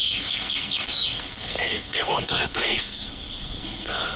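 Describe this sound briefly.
Birds chirping in woodland.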